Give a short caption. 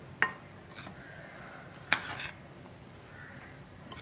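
A spoon stirring dry gram flour and ground spices in a glass bowl.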